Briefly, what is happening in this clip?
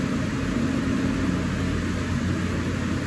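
Steady background noise: a low hum with an even hiss over it, unchanging throughout.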